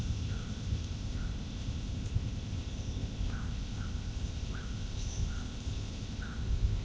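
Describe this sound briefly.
Outdoor ambience with a steady low rumble and a bird giving a run of short repeated calls, alongside fainter higher chirps.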